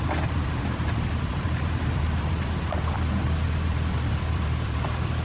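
Outdoor background noise with a steady low hum, and a single sharp click about three seconds in.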